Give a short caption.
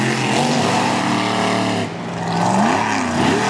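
Monster truck's engine revving hard.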